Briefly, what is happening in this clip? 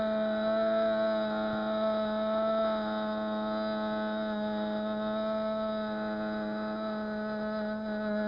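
A young woman's voice holding one long, steady sung note without a break for breath, a note-holding endurance attempt.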